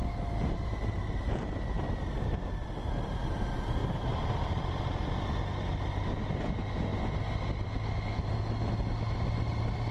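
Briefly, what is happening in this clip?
BMW K75 motorcycle's inline-three engine running steadily under way, mixed with wind and road rush on the bike-mounted microphone.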